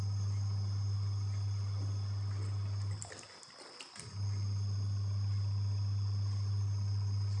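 Twin-tub washing machine's wash motor running with a steady low hum. It stops about three seconds in and starts again a second later, as the wash tub's pulsator pauses and reverses during the wash cycle.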